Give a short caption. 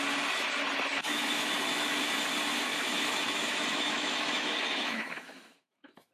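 Countertop blender running steadily, puréeing frozen blueberries with Greek yogurt.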